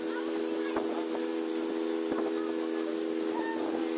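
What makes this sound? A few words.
outboard motor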